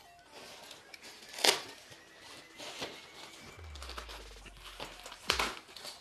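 Plastic packing wrap crinkling and rustling in irregular bursts as it is handled and pulled off a bike frame, with a sharp crinkle about two seconds in and a cluster of louder bursts near the end.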